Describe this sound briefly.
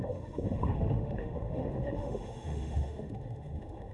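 Scuba diver's regulator breathing heard underwater: gurgling, bubbling exhalations.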